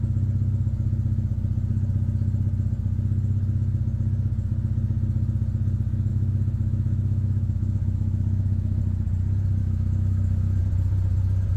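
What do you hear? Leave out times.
Ford Escort Mk1 RS1600's Cosworth BDA twin-cam four-cylinder engine running steadily, with no revving.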